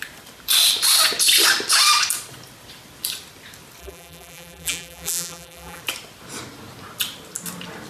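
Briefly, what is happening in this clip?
Sauce-covered crab legs being cracked and snapped apart by hand, with short sharp cracks and wet sucking and chewing as the meat is eaten.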